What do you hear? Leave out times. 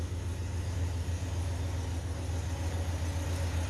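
Air-cooled flat-four engine of a Volkswagen T1 bus idling steadily, with the air conditioning running.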